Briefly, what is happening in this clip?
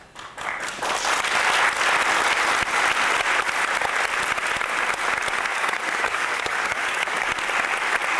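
Theatre audience applauding.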